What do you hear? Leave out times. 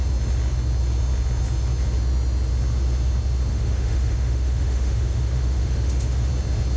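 Steady low rumble inside an electric train's driver's cab running at speed, with thin high electrical whines above it that change pitch a few times and a few faint clicks.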